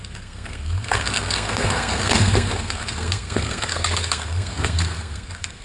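A large pine log dragged up a brushy slope on a cable, crackling and snapping through dead branches and twigs, with several sharp cracks, the loudest about two seconds in. A low steady hum runs underneath.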